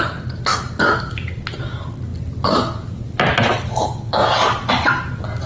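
A boy coughing repeatedly, in a string of short sharp coughs that come in clusters, with some throat clearing.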